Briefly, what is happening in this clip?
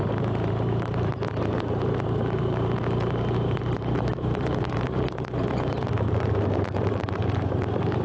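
Motorcycle engine running under way.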